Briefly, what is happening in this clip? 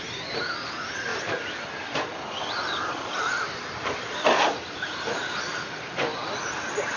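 Electric RC stadium trucks with 13.5-turn brushless motors racing on a dirt track: motors whining, rising and falling in pitch as they accelerate and brake. Several sharp knocks from the trucks landing or hitting the track.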